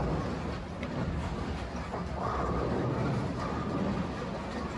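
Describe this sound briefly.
Bowling-alley hall sound: the voices of players and spectators talking over a steady low rumble of balls and pins from the lanes.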